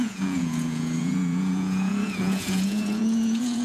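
BMW E30 rally car's engine running hard at high revs as the car slides past on gravel. The engine note breaks briefly just after the start, then holds a steady high pitch.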